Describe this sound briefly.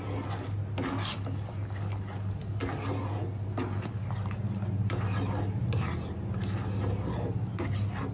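Slotted spatula stirring a thick curry gravy in a kadai, with irregular scrapes and clicks against the pan over a steady low hum.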